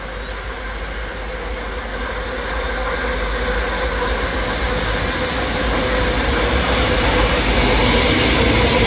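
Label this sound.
freight train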